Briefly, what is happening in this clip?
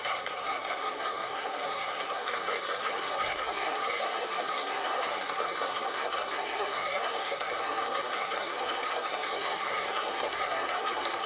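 DCC sound decoder recording of a British Rail Class 29 diesel locomotive, played through the model's small onboard speaker: the engine idles steadily.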